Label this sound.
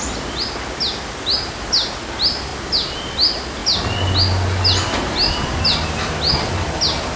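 sunbird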